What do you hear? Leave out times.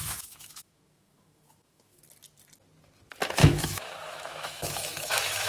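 A run of cooking sounds in short separate stretches: green peppers splashing in water in a kitchen sink, chopped onion tipped into a hot frying pan and sizzling, and a spatula stirring onion and tomato frying in the pan.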